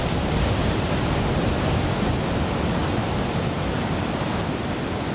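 Ocean surf: breaking waves heard as a steady, even rush of water noise.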